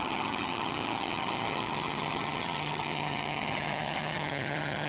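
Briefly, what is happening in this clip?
Massey Ferguson 385 tractor's four-cylinder diesel engine running under load as it pulls a harrow through dry soil, growing gradually louder.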